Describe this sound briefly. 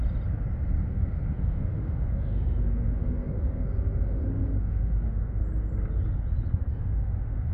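Tram running with a steady low rumble.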